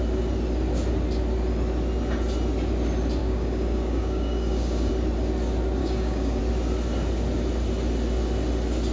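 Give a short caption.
Steady machinery drone with a deep hum and a constant tone, and scattered light metallic clicks and taps from hand work on the electric motor's mounting.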